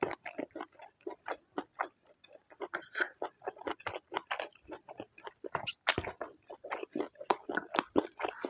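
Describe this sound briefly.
Close-miked eating.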